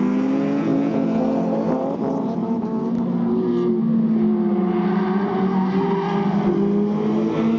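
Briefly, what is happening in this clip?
Several folkrace cars' engines racing at high revs at once, their pitches rising and falling as the drivers shift and lift through the corners.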